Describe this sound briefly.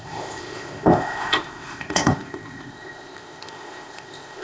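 A metal spoon clinking and scraping against a glass jar of hot fudge and a ceramic bowl: a string of sharp clicks.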